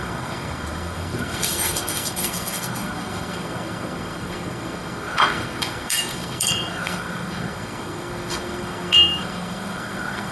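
Soft rubbing of fingers rolling a small ball of fondant, about one and a half seconds in, then a handful of sharp little clicks, some with a brief ring, the loudest about five and a half seconds in.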